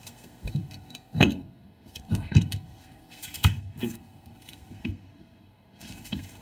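Several separate metallic clicks and knocks as the steel jaws and crossbar of a rib puller are fitted and seated over an A/C compressor's pulley.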